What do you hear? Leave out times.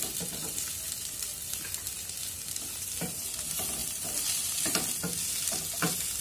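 Vegetables sizzling in hot oil in a frying pan as a wooden spatula stirs them, with a steady hiss throughout.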